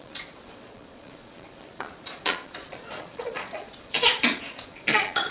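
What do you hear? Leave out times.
Chopsticks and spoons clinking and tapping against bowls and plates during a meal, in scattered sharp clicks.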